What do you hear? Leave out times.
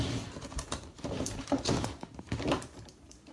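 Cardboard toy box being opened by hand.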